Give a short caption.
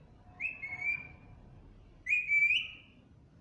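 Indian ringneck parrot (rose-ringed parakeet) whistling.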